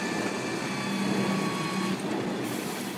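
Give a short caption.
Machine tool cutting stainless steel furniture-handle parts under flood coolant.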